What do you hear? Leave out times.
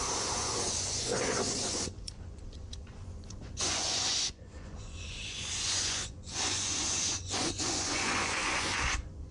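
Compressed-air blow gun hissing in bursts as it blows loose sand out of a greensand mould cavity.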